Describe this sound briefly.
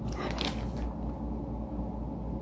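Handling noise from makeup items.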